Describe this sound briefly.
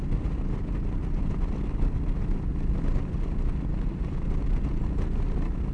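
Yamaha V-Star 1300 V-twin engine running steadily at highway cruising speed, about 70 mph in fifth gear, under a constant low rush of wind noise.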